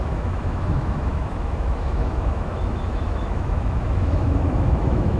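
Steady low outdoor rumble, strongest in the deep bass, with no distinct event standing out.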